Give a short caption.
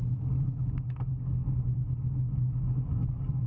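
Heavy wind noise on the microphone of a camera riding along in a bicycle race in strong wind: a loud, steady low rumble, with a few faint clicks.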